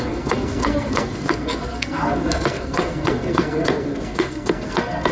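A knife chopping food for jhal muri in quick, even strokes, about three sharp chops a second, with a short pause around two seconds in.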